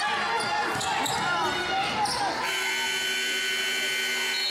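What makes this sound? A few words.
scoreboard horn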